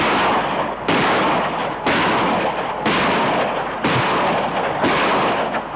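Valkiri 127 mm multiple rocket launcher ripple-firing: six rockets launch one after another, about one a second. Each launch is a sudden rushing blast that carries on until the next.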